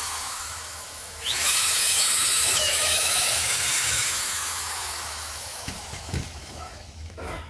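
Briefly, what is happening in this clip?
Corded DeWalt drill driving an auger bit through a treated-wood deck post.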